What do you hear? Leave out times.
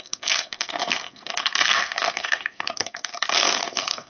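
Foil trading-card pack wrappers being torn open and crinkled by hand.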